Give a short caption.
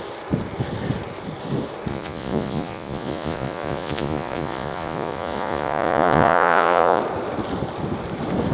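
Mountain bike riding on an asphalt road: tyre noise and wind buffeting the microphone, with the freewheel's ratchet ticking.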